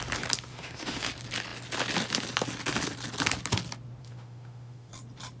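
Close crinkling and rustling noise for about four seconds, then a few faint scattered clicks.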